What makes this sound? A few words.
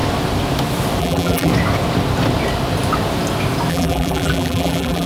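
lab apparatus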